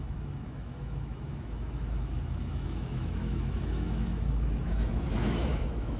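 Road traffic: a heavy vehicle's low engine rumble grows louder over several seconds as it passes, with a brief hiss about five and a half seconds in. A horn begins to sound, one steady note, just before the end.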